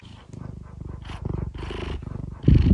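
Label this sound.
cat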